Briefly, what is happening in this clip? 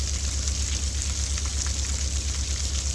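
Water gushing through the open paddles of a canal lock into the chamber, over the steady low hum of a narrowboat's diesel engine running in gear.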